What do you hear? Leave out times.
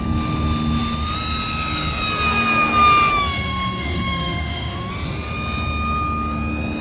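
Micro Drag Queen sub-250 g RC plane's battery-powered electric motor and propeller whining in flight.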